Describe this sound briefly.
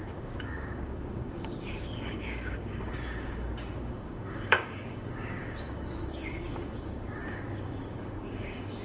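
Crows cawing repeatedly in the background.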